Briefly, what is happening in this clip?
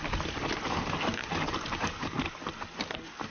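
Mountain bike rolling fast down a rocky trail: tyres grinding over loose stone, with the bike rattling and knocking over bumps.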